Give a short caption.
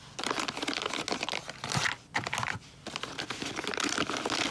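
Clear plastic packaging, the parts bags and shrink-wrap of an RC lift kit, crinkling and rustling as it is handled, in irregular spells of crackling with short pauses between them.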